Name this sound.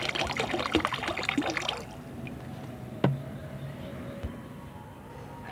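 pouring water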